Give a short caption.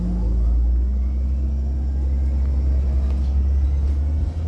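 2007 Orion VII 30-ft transit bus running, heard from inside.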